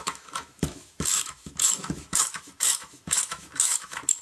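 Ratchet screwdriver clicking as it loosens a screw terminal's screw on a metal avionics box: a run of sharp ratcheting clicks, about two a second.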